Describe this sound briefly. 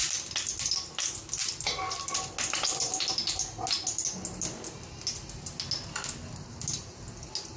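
Hot oil crackling and popping around whole dried red chillies in a wok, with a steel spoon clicking against the pan as the chillies are lifted out.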